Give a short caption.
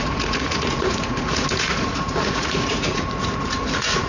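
Plastic shipping mailer crinkling and rustling as it is handled, with scattered small clicks and taps of fingers and sticky notes on it. A faint steady high tone runs underneath.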